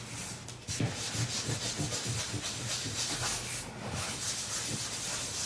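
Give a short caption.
A towel rubbing back and forth over cardstock in quick scrubbing strokes, wiping red Distress Oxide ink off white heat embossing.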